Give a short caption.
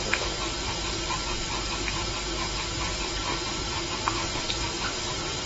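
Tea kettle simmering on the brazier, a faint steady hiss with a low hum, broken by a few soft clicks and taps of utensils.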